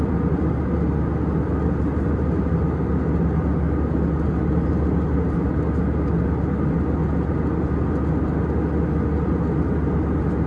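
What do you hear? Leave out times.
Steady cabin noise inside a jet airliner cruising at about 35,000 feet: a constant low rumble that does not change.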